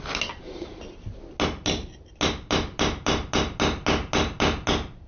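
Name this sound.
torch, hammer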